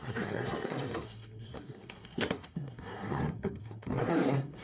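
A faux-leather crossbody bag being opened and handled: several short rasping, rustling strokes, with a sharp click about two and a half seconds in.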